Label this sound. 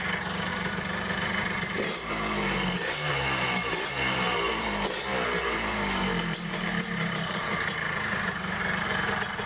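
motorcycle engine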